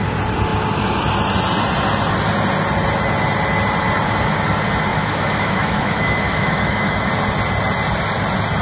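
Case IH Axial-Flow 9240 combine harvester running steadily while harvesting: a dense, even engine and threshing rumble with faint steady high whines over it.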